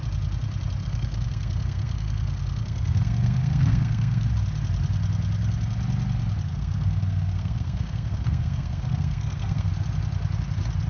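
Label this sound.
vehicle engine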